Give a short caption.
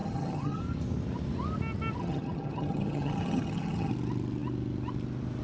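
Steady low rumble of passing motorcycles and police escort vehicles.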